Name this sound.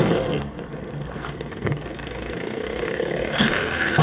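spinning top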